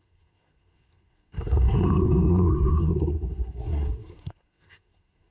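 A Siberian husky growling loudly, one low growl of about three seconds that starts about a second in and cuts off suddenly.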